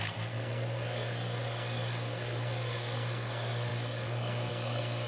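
Bench grinder running with a steady hum while its brass wire wheel brushes rust and dirt off a steel brake caliper slider pin held against it, with a constant hissing scrape.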